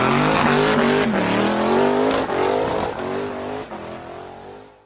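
Supercar engine revving hard during a burnout, with the hiss and screech of spinning tyres; the engine note drops briefly about a second in, climbs again, then fades out near the end.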